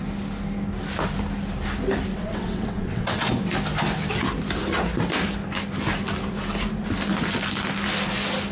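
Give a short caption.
A cardboard box being handled and opened: the flaps scrape and knock.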